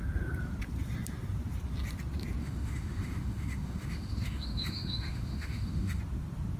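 Birds calling: a string of short calls and, about two-thirds of the way through, a thin high twittering, over a steady low rumble.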